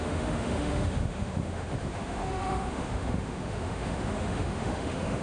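Low, steady rumble of a passing riverboat's engine across the water, mixed with wind buffeting the microphone.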